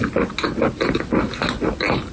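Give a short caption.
Chalk coated in clay paste being bitten and chewed.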